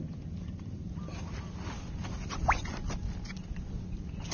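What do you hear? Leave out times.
Mesh fishing keep net being handled: soft rustling with a few brief knocks and scrapes.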